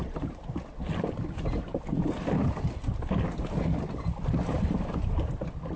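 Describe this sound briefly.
Wind buffeting the microphone aboard a small fishing boat, a steady low rumble broken by scattered irregular knocks.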